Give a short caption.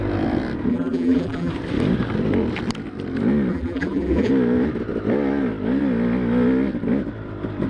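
Dirt bike engine revving on a trail ride, its pitch rising and falling over and over as the throttle is opened and closed.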